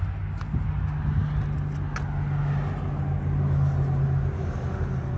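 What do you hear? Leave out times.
Honda Monkey 125's single-cylinder four-stroke engine idling steadily.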